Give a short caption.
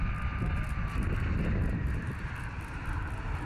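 United Boeing 737 jet airliner landing and rolling out on the runway.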